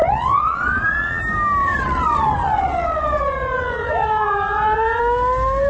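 Emergency sirens of a fire engine and rescue vehicle wailing: two slowly rising-and-falling tones overlapping and crossing each other, over a low engine rumble.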